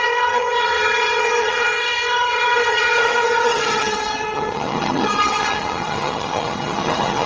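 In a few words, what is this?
train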